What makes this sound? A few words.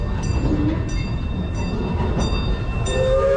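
steam whistle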